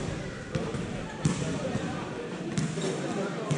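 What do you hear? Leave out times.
Handballs bouncing on a sports-hall floor again and again, over a constant hubbub of many voices chatting, all carried by the reverberant hall.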